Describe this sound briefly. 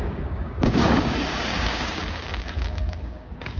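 Aerial firework shells bursting.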